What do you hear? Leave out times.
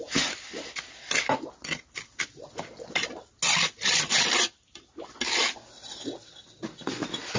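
Bricklaying: a steel trowel scraping and scooping cement mortar, with irregular sharp knocks and clinks as fired clay bricks are set and tapped into place.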